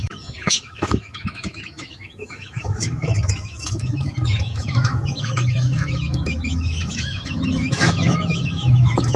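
Birds chirping, with a few chicken clucks mixed in. A sharp knock about half a second in, and a low rumble from about two and a half seconds in.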